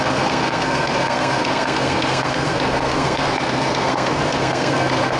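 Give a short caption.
ZF490A pocket-envelope making machine with peel-and-seal unit running at production speed.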